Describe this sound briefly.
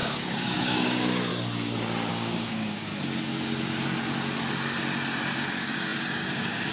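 A motor vehicle's engine running.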